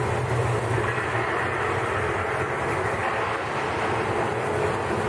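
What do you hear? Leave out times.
Steady rushing of a staged indoor rainstorm, water falling in a shower.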